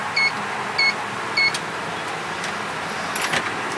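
Emtek 1000 punchcode deadbolt keypad beeping as its buttons are pressed to lock it: three short high beeps about half a second apart. A few faint clicks follow near the end.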